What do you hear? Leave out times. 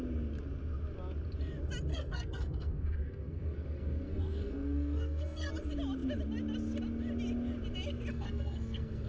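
Car engine heard from inside the cabin during hard track driving, its pitch climbing and falling back several times as the driver works through the gears and corners, over a steady low road rumble.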